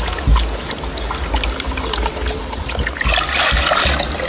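Hands scrubbing a plastic toy car under muddy water in a plastic tub: water sloshing and splashing, with a few dull knocks. About three and a half seconds in there is a louder splash as the toy is lifted out, dripping.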